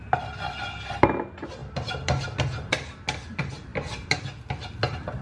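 Wooden spatula scraping and knocking against a non-stick wok, stirring a little oil. It goes in quick repeated strokes that start about half a second in.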